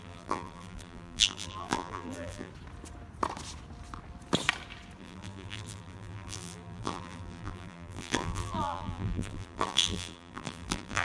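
Tennis balls being struck by rackets and bouncing on a hard court: sharp knocks at irregular spacing, roughly one to two seconds apart, with faint voices in the background.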